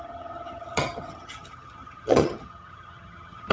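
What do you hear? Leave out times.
Hard plastic parts of a food processor clicking and knocking as the bowl is twisted and lifted off the motor base.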